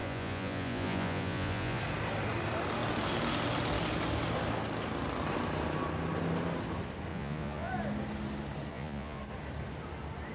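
Street traffic noise with voices in the background. Near the end come a few sharp clops as a horse-drawn cart comes in.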